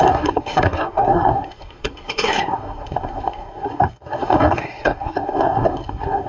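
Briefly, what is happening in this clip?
Objects being handled: repeated irregular scraping and rubbing strokes, some with a squeaky tone, mixed with clicks and rattles.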